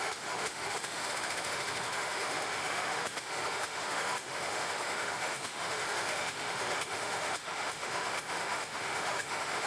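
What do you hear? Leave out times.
Cub Cadet garden pulling tractor's engine cold-starting.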